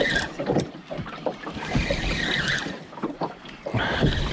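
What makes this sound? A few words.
fishing reel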